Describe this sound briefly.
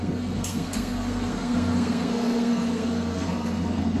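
Via Rail passenger train approaching: a diesel locomotive's steady engine hum over the rumble of the train, growing louder as it nears.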